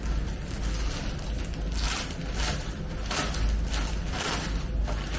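Clear plastic garment bag crinkling and rustling in short bursts, several times over, as a garment in it is handled and pulled from the box, over a steady low hum.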